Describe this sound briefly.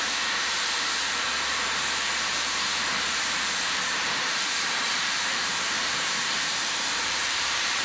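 Steam hissing steadily from LSWR T3 4-4-0 No. 563 as it stands in steam.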